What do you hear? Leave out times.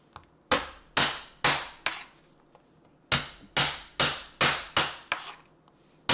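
Chef's knife chopping garlic cloves on a bamboo cutting board.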